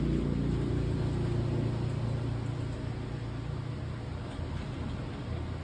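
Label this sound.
rumble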